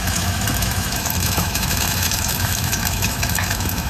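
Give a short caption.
Flour-coated fish slices frying in a small saucepan of hot oil, sizzling steadily.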